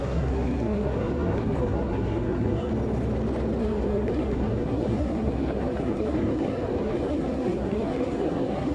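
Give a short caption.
EMD GP40-2 diesel locomotive leading a passenger train across a steel girder bridge: the engine's low drone over the steady rumble of wheels on rails.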